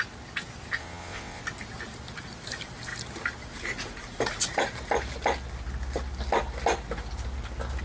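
A dog's jaws snapping shut at falling snowflakes: a run of sharp clacks about halfway through, over faint light ticking.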